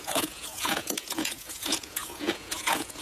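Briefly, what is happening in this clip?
An icicle being bitten and chewed.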